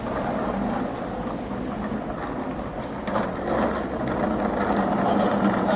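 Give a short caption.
Small push-along garden machine on wheels rolled over asphalt, a steady rolling, rattling noise.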